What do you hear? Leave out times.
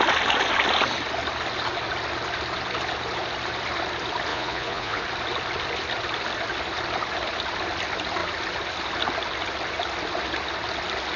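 Small, rocky woodland brook running and trickling over stones.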